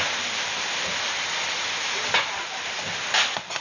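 Steady hiss, with a sharp click a little over two seconds in and a short cluster of clicks near the end, from multimeter test probes being handled against the wires of a fan-motor coil.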